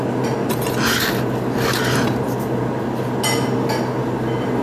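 Soft rustling and crinkling of thin samosa pastry sheets and a plastic glove being handled while folding, in a few brief rustles, over a steady low hum.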